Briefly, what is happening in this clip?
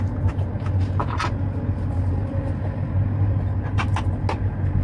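Metal knife and fork tapping and clicking against a glass baking dish of baked pasta: scattered light taps.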